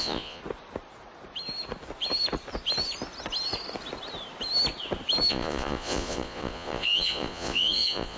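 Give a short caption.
Ospreys calling: runs of short, sharp, high whistled chirps with brief gaps between them. This is calling in a confrontation at the nest, as the female drives off an intruding male.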